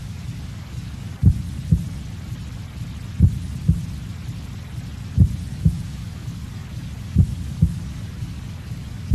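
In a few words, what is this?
bass pulse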